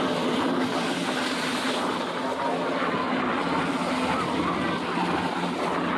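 Army helicopter flying low over the sea, its engine and rotors a steady distant hum, with small waves lapping and wind on the microphone.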